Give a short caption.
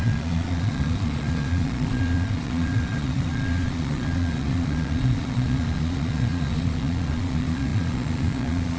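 Aircraft pushback tug's diesel engine running steadily with a loud low rumble while it moves an Airbus A380 on its nose gear. A faint beep repeats at a regular pace behind it.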